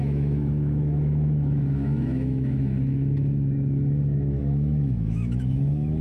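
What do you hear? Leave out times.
Sport motorcycle engines revving hard: repeated blips of the throttle that sweep up and fall back.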